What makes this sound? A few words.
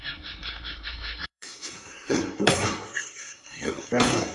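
dog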